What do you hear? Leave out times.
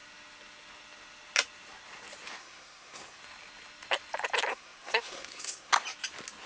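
Small hand tools working on a model truck's metal chassis: scattered clicks, taps and short scrapes of a screwdriver and nut driver on screws and nuts.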